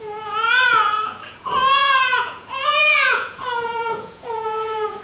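A newborn baby crying while being bathed: about five cries in a row, each bending up then down in pitch, the loudest about halfway through.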